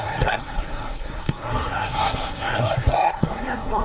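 Footballers' shouts and calls across the pitch, the words unclear, over a steady low rumble. Two sharp knocks come in the first second and a half.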